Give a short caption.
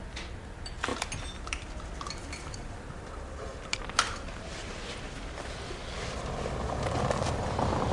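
Café sounds: scattered small clinks and taps of cups, saucers and cutlery.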